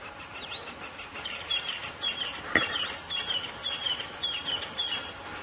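A bird calling in a repeated series of short chirps, about two a second, with one sharp click about two and a half seconds in.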